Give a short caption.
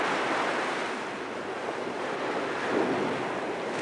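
Ocean surf breaking on a beach.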